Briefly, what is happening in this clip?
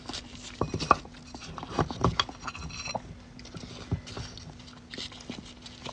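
Close-miked eating sounds of soft beef bone marrow: wet chewing, lip smacks and sucking, in short irregular clicks and smacks.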